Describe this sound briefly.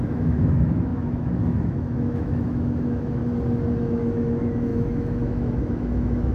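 Hong Kong Light Rail Phase III car running along the line, heard from on board: a steady rumble of wheels and running gear with a constant low hum.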